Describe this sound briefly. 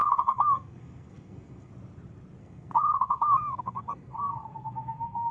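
Zebra dove (perkutut) cooing.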